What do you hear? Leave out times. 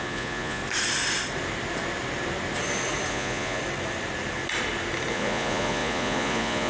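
InFocus high-power TIG welding torch on an automated seam welder.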